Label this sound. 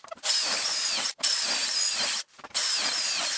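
electric drill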